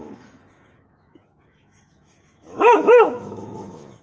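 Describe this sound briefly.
A dog barking in five short bouts of one to three barks each.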